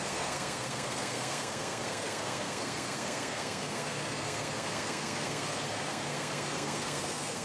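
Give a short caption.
Poultry slaughter line machinery running.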